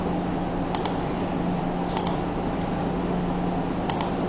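Computer mouse clicking a few times about a second apart, with a quick double click near the end, over a steady low electrical hum.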